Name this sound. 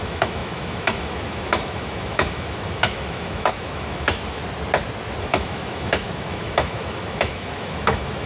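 chopping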